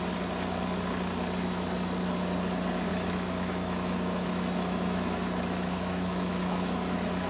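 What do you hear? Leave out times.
Shoe finishing machine's motor and spinning sanding wheels running steadily with a hum, while the edge of a sandal footbed is pressed against a wheel and sanded.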